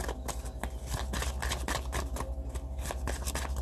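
A deck of tarot cards being shuffled by hand: a steady run of quick, irregular card clicks.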